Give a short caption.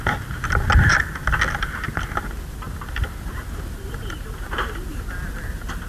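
Handling noise from a body-worn camera as its wearer moves: rubbing, clicks and knocks over a low rumble, with footsteps on a wooden porch.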